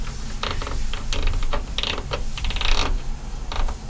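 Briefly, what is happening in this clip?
Clicks and ticks from the buttons and rotary encoders of a QCon Pro X control surface being worked by hand.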